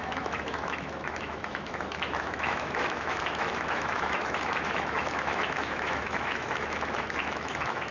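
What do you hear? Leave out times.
Audience applause: many people clapping steadily.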